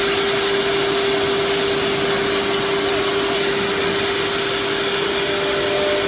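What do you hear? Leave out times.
Holztek HT-R4F four-head CNC nesting router running in a test cut.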